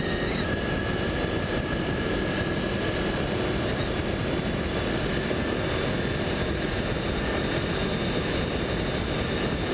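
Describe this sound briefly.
Honda VFR800 V4 engine running at a steady high-speed cruise, its note held level under heavy wind rush and tyre-on-asphalt roar picked up by a camera mounted low beside the front wheel.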